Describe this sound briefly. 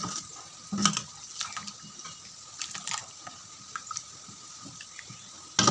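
A steel spoon stirring thick boiled moong dal in a steel pot: faint wet slopping with irregular light clinks and knocks of the spoon against the pot.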